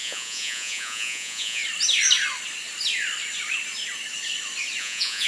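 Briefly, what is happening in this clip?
Night chorus of frogs.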